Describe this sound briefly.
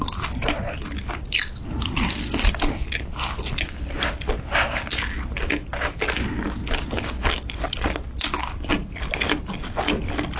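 Close-miked biting and chewing of a glazed cronut: the flaky fried pastry crunches and crackles in a quick, irregular run of small sharp crunches.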